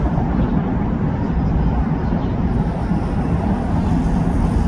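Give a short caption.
Steady low rumble of city engine and traffic noise, even throughout with no distinct events.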